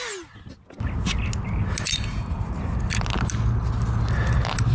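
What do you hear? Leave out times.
Small high-speed power tool whining at a steady high pitch while it grinds out the hole around a broken-off screw.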